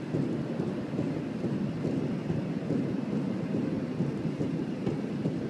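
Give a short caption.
Several juggling balls rolling around the inside wall of a large clear cone, making a continuous, dense rumble.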